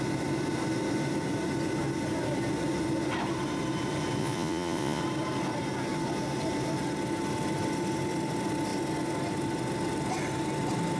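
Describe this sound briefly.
Steady roar of a Boeing 757-204's jet engines and rushing airflow, heard inside the cabin in flight, with a steady high whine running through it.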